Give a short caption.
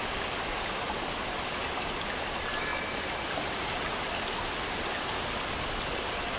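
Ambient nature sound of steadily running water, like a stream, with short high bird chirps now and then.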